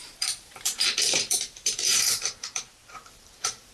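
A metal tap splitter tool being handled and adjusted on a basin tap: irregular small metallic clicks and scrapes, with a longer rattle about two seconds in.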